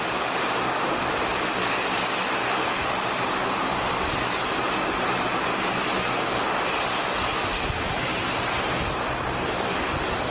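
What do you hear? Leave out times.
Bombardier DHC8-Q400's two Pratt & Whitney Canada PW150A turboprop engines running on the ground with the propellers turning: a steady drone with a low propeller hum and a faint high whine.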